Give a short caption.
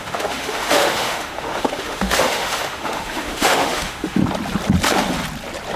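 Water splashing as a plastic bucket is repeatedly scooped through shallow muddy water and the load flung out, bailing a flooded channel dry.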